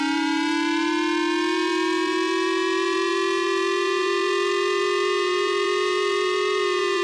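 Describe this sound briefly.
Japanese civil-protection armed-attack warning siren (the J-Alert war siren), loud and steady.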